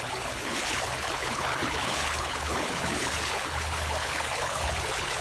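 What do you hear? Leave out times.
Water rushing and splashing as a bird-style tuna spreader bar and its squid teasers are pulled through shallow water, a steady wash with a few sharper splashes.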